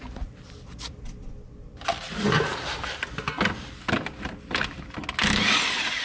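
Clicks and scraping of tools being handled, then a loud burst about five and a half seconds in as a cordless impact wrench spins the nut off a tractor's tie rod end.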